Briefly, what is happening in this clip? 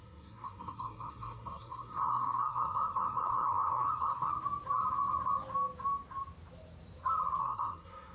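Zebra dove (perkutut) cooing.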